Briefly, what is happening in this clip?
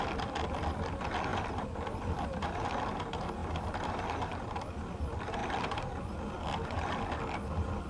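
Stepper motors of the Cyclone PCB Factory, a small 3D-printed CNC milling machine, driving a pen across paper to draw a gear outline. They make a faint, continuous mechanical whirring, a quick run of short whines changing pitch, with small ticks as each move starts and stops.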